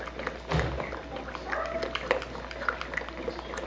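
Spoon stirring a thick, simmering shrimp filling in a pot: wet squelching and scraping with scattered small clicks, and a dull knock about half a second in. A short faint pitched sound comes about one and a half seconds in.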